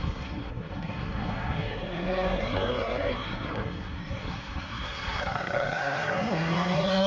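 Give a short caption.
Racing moped's small two-stroke engine under full throttle, heard from on board: the revs climb quickly.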